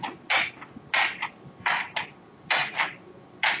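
A series of short hissing puffs of air, about a dozen in four seconds, many in quick pairs, made to imitate blood being pumped through the heart and its valves.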